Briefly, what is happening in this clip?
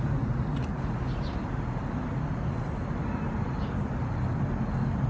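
Steady low rumble of distant road traffic.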